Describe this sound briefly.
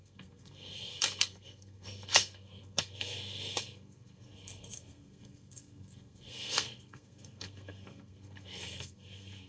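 Clicks, knocks and short scrapes of a bicycle saddle and its seat-post clamp being handled and fitted by hand.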